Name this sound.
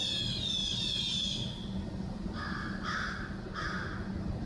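crow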